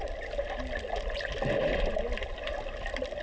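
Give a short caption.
Muffled underwater sound heard through a GoPro's waterproof housing: water moving around the camera.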